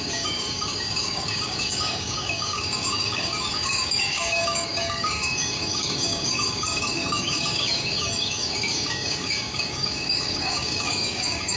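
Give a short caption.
Livestock bells on a grazing flock of sheep and goats tinkling at random, many small overlapping rings with no rhythm, over a steady high tone.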